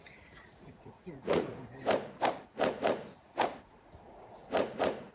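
A run of about nine sharp whacks and thuds in quick, irregular succession, starting about a second in: blows being struck, as in a mock beating.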